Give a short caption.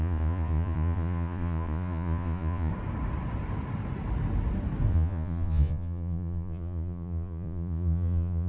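Car driving, a steady low rumble of road and engine noise.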